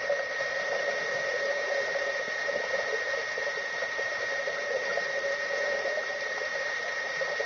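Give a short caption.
Underwater ambient noise heard through an underwater camera: a steady high whine over a fluctuating low rush.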